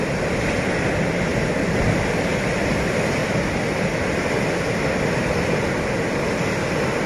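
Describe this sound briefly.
Steady rush of surf breaking on a rocky shore, mixed with the rumble of a passenger train and its D19E diesel locomotive fading slowly into the distance.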